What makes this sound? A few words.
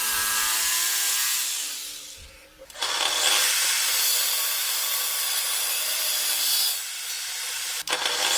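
jigsaw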